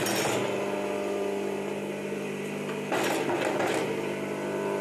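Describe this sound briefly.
Siruba industrial sewing machine stitching trim onto fabric in several short runs, with a steady motor hum between them.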